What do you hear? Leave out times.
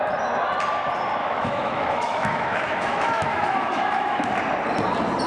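Basketball dribbled on a hardwood gym floor during a game, with repeated bounces ringing in a large, echoing gym. Indistinct voices run underneath.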